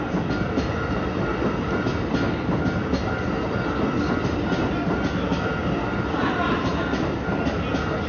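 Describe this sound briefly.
Shin-Keisei 80000 series electric train passing over a level crossing, its wheels rumbling and clicking over the rail joints, while the crossing's warning bell rings steadily.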